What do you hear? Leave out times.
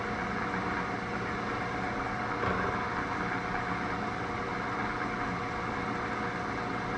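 Drill press running steadily with a wiggler spinning in its chuck: an even motor hum with a few held tones.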